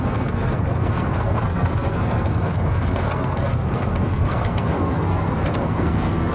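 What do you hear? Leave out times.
Steady drone of a moving bus heard from inside the cabin: engine hum low and even, with road and rattle noise over it.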